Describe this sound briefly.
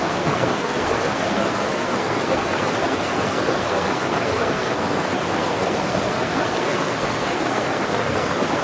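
Shallow stream running over rocks, a steady rushing of water.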